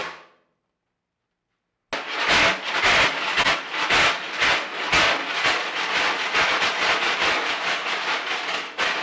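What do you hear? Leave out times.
Steel chains clattering and banging around inside the empty steel fuel tank of a 1976 Mazda RX-5 Cosmo as the tank is shaken hard: the old 'chaining out' trick to knock loose rust and debris from inside.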